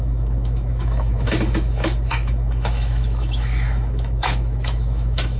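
Diana 48 spring air rifle's side lever being swung out to cock the mainspring, its anti-beartrap ratchet teeth clicking as it travels: a string of irregular clicks, the sharpest about four and a half seconds in, over a low steady hum.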